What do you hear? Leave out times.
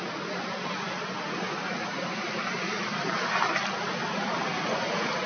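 Steady outdoor background noise, an even hiss-like hum with no clear source.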